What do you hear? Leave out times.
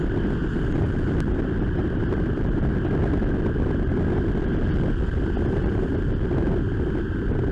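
Loud, steady low rumble of wind and road noise on a cyclist's camera while riding in city traffic, with vehicle engines mixed in.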